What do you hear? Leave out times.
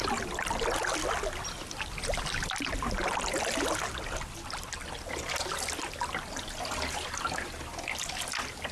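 Canoe paddling on calm water: the paddle dips and water splashes and trickles off the blade in irregular strokes.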